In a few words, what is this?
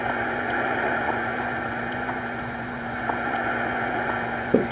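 ambient noise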